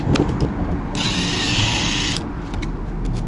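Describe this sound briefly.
Handling noise from a plastic toy snake head being put back together.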